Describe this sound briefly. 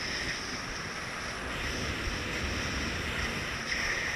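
A jet ski running on open water.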